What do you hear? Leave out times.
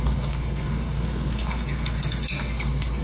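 Boston Terrier puppy eating from a metal bowl: irregular small clicks of chewing and of teeth and food against the bowl.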